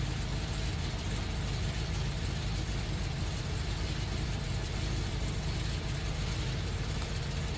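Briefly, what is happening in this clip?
2017 Chevy SS's 6.2-litre LS3 V8 idling steadily, heard from underneath the car. The engine is left running so the transmission fluid is at operating temperature for the level check.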